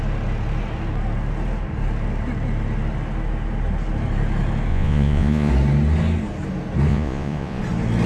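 MAN Dakar race truck's diesel engine heard from inside the cab, rumbling at a steady low pitch, then revving up about four and a half seconds in as the truck pulls away. Its pitch rises several times over as it accelerates.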